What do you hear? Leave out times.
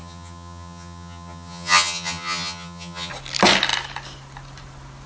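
A cat pawing and nosing at a small paper box: light crinkling and a few sharp taps and scrapes.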